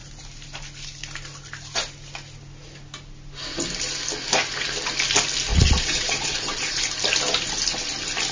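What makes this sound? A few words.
soap dispenser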